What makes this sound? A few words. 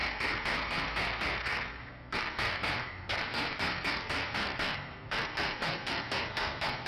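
hammer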